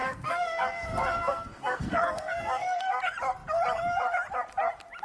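A pack of beagles baying on a rabbit track: several dogs give tongue at once, long drawn-out bawls overlapping with short choppy barks, without a break.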